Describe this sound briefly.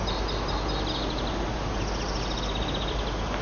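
Songbirds singing.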